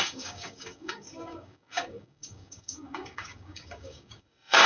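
Toy car blister packs of card and plastic being handled: scattered light clicks and faint rustles, then one brief, much louder handling noise near the end.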